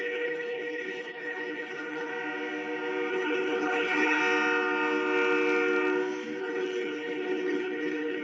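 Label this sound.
train horn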